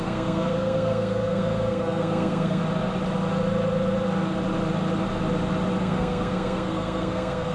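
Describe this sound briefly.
Tractor engine running steadily to drive a vertical tub TMR mixer wagon as it mixes silage and blend.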